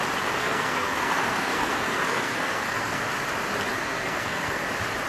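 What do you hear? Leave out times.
Heavy rain pouring steadily onto pavement and a waterlogged street.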